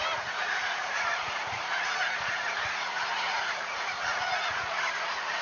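Greater flamingo breeding colony calling continuously: many birds honking and gabbling at once in an unbroken, goose-like chorus.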